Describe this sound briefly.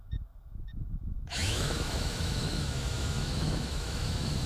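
FPV quadcopter heard from its own onboard camera.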